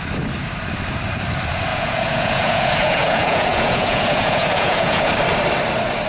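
RS1 Regioshuttle diesel railcars (class 650) running past close by. The noise grows louder as the train draws near, stays loud while the cars go by, then cuts off abruptly near the end.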